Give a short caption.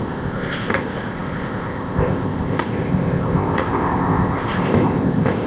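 A cricket chirping in a fast, even, unbroken trill, faint and steady, with a few scattered laptop keyboard taps.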